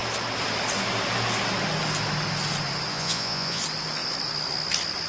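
Insects in vegetation: a steady, unbroken high-pitched insect drone. Under it runs a low hum that rises a little in pitch about one and a half seconds in and fades out, and there are a few light clicks.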